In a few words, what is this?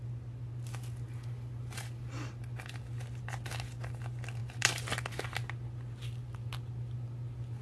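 plastic bag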